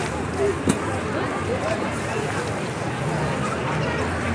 Paris, France - Tourists in front of the cathedral
A lot of tourists waiting in front of the Notre-Dame cathedral, some people giving food to the doves, a few people joking.
2 January 2019